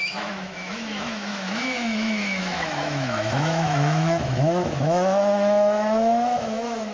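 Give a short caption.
Renault Clio rally car's engine running hard through a hairpin: the revs dip and recover several times as it brakes and shifts down.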